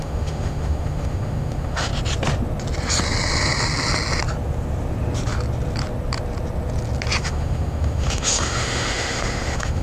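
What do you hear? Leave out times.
Thread being drawn through cloth while hand sewing a running stitch.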